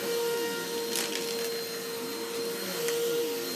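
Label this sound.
carpet cleaner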